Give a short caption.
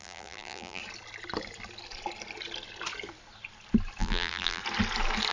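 Garden hose running water into a plastic bucket.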